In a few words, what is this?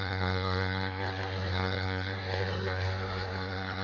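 tractor engine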